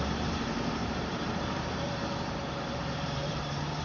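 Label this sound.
steam train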